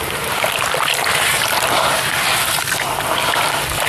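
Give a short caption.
Hands squishing and sloshing wet red clay mud in a basin of muddy water. Later, grainy crushed red dirt is poured into the water in long pours, with a few short pauses between them.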